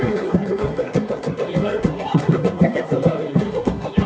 Malecón Maldonado, Iquitos, Peru - streetmusicians